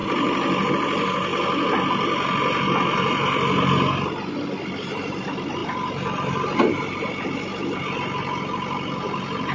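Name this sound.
backhoe loader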